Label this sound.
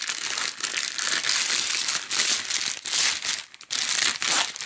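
plastic packaging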